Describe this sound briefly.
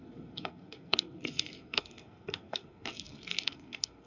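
Sparrow chicks pecking at food.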